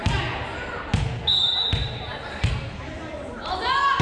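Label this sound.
bouncing ball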